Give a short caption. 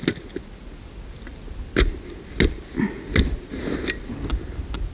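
Rustling of tall dry grass and brush against clothing and gear, with scattered sharp clicks and knocks from handling a plastic airsoft replica and its fittings.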